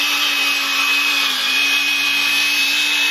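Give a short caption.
DeWalt circular saw cutting across a 4x4 post.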